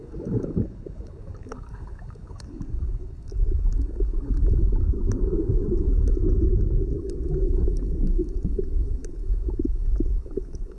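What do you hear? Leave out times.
Muffled underwater sound from a camera held below the surface: a low rumble and swish of water moving past it, with scattered faint clicks.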